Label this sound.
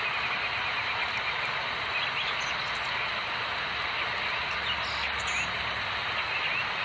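bird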